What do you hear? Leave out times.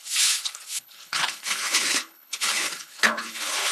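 Straw whisk broom sweeping soot and crumbled debris off the top of an old brick stove in quick, regular strokes.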